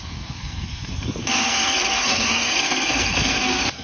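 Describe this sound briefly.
Rapid clicking and rattling.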